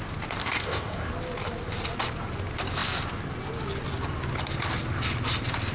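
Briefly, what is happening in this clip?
Scissors snipping through thin bamboo strips, trimming the loose ends around a woven basket base.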